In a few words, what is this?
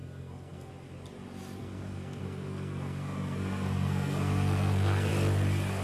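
vehicle engine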